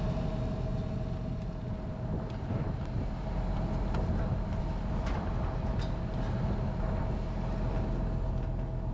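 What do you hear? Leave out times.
Steady low machinery drone with a constant mid-pitched whine, and a few light clicks and taps from screws being driven into an inverter board.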